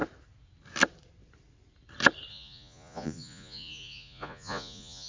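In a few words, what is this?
knife chopping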